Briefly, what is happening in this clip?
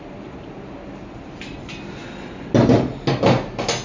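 Hard metal items clinking and knocking together as tools and wall-mount parts are handled.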